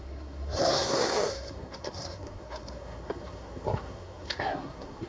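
Close-up eating sounds of noodle soup (pork thukpa): a loud slurp of noodles about half a second in, followed by chewing with many small clicks.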